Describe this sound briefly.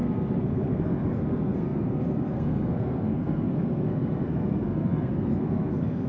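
Steady cabin noise of a jet airliner in flight, heard inside the cabin: a loud, even rumble of engines and rushing air.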